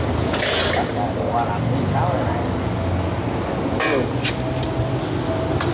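Handling noise from a potted bonsai being worked by hand: a few brief rustles and clicks as the foliage is pushed aside and a cloth tape measure is wrapped around the trunk. A steady low hum runs underneath, with faint voices.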